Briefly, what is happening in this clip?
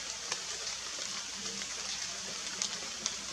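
Steady background hiss with scattered light clicks and crackles of dry leaf litter as a female bare-faced curassow walks and pecks over the forest floor.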